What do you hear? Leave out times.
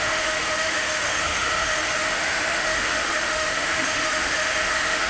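Handheld heat gun (a heat wand) running steadily with a fan whir and a light whine as it is passed over wet acrylic pour paint to pop air bubbles.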